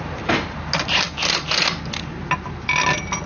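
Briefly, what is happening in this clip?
Scattered metal clinks, taps and scrapes of hand work on an excavator's track drive hub.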